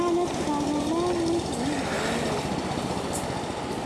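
A man's voice speaks for the first second or two over a steady low rumble, then only the rumble continues.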